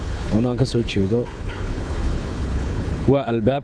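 A man speaking Somali in short phrases near the start and again near the end. A steady background hiss fills the pause between them.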